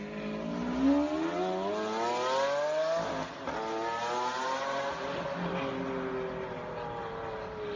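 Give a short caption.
Lamborghini Aventador LP700-4's V12 engine through an Armytrix valved exhaust, accelerating hard.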